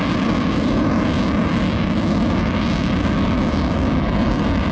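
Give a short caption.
F-35 Lightning II jet flying past.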